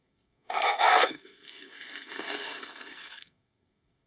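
A green-tipped Diamond wooden match struck along the striking strip of the box: a short rough scrape that ends in a sharp flare of ignition about a second in, then a softer hiss as the head burns for about two seconds before it falls quiet.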